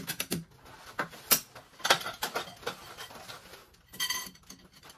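Metal clicks and clinks of a hand tool working against threaded steel hanger rods, a series of separate sharp taps with the strongest about one and a half and two seconds in, and a short ringing metallic clink about four seconds in.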